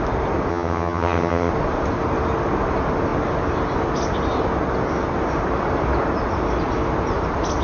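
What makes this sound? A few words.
outdoor ambience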